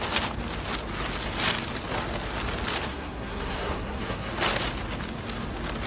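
Crumpled brown kraft packing paper rustling and crinkling as it is pulled out of a cardboard box, with a few sharper crackles.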